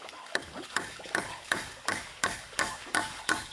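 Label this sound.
strikes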